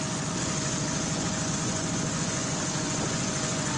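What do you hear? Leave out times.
Ingersoll garden tractor's engine running steadily as its backhoe hydraulics are worked.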